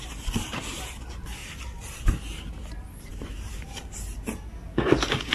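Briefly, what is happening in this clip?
Cardboard shipping box being opened and handled: scattered rustles, scrapes and light knocks of cardboard flaps and paper.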